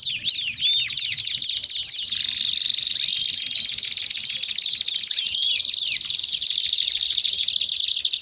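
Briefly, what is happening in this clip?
Several domestic canaries singing together in a continuous chorus of fast, high trills and rolls.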